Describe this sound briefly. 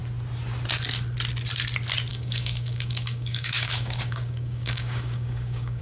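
Plastic crinkling and rustling with sharp clicks, in irregular bursts, as AAA batteries are handled and fitted into a TI-84 Plus calculator's battery compartment. A steady low hum lies under it.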